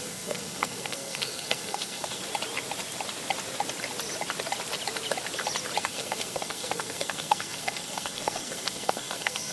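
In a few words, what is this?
dog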